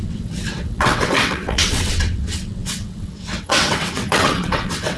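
Tarot cards being shuffled by hand: a series of faint, short flicks and slides of the cards, irregular, about one every half-second to second.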